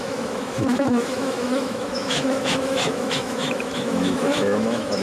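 Honeybees buzzing over an open hive, a steady hum with individual bees passing close, their buzz rising and falling in pitch. About halfway through comes a run of short, sharp ticks.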